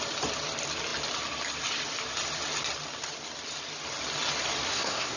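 Broccoli and chicken nugget pieces sizzling in oil in a wok while a spatula stirs them, with scattered clicks and scrapes of the spatula against the pan.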